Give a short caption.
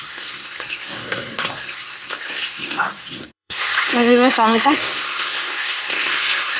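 Green chillies and spices frying in hot oil in a metal kadai, sizzling steadily, with the clicks and scrapes of a spatula stirring against the pan.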